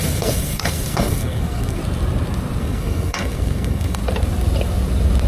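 A spoon stirring and mixing sprouts masala in a metal vessel, with scattered clinks and scrapes of metal on metal over a steady hiss.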